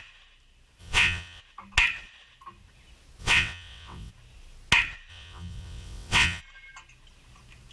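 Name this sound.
gunshot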